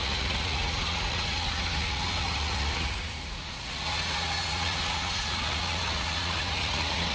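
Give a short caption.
Homemade band sawmill cutting a mahogany log: a steady machine hum under the hiss of the band-saw blade in the wood.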